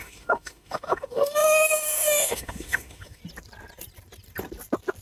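A chicken calls once, a single held call of about a second starting about one and a half seconds in. Faint scattered clicks and knocks are around it.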